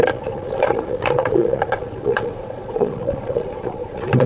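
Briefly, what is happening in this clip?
Underwater hockey heard through a submerged camera: a steady hum with many sharp clicks and knocks scattered through it, from sticks and puck striking as players fight for the puck on the pool floor.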